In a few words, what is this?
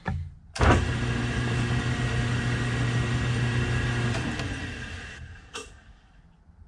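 electric motor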